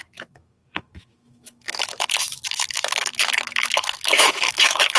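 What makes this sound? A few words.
card pack wrapper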